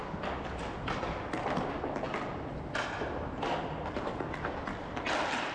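Roller hockey play: irregular knocks and clacks of sticks and puck over the rolling of inline skate wheels on the rink floor.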